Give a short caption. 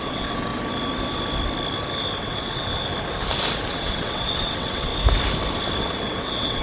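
Night-time chorus of calling animals.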